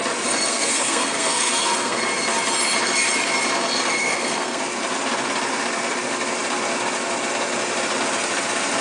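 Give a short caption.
Meat bandsaw running and cutting through bone-in beef short ribs, slicing the rib plate into strips.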